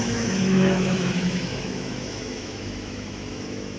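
A motorboat engine running with a steady hum, loudest about a second in and then fading away.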